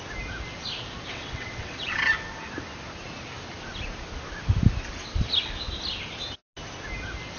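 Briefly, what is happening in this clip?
Wetland birds calling.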